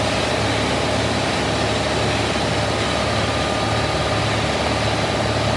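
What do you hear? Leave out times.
Wood-processing machinery at a sawmill running.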